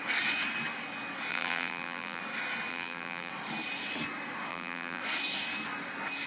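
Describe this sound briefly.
Vacuum cleaner running with a steady high whine.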